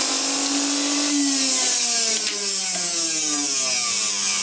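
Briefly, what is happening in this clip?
Brushed universal motor running fast under overload, a steady high whine over the hiss of its sparking brushes and commutator.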